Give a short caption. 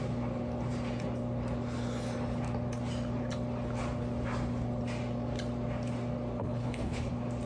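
A person chewing a mouthful of food close to the microphone, with soft wet mouth clicks and a couple of sharper clicks, over a steady low hum.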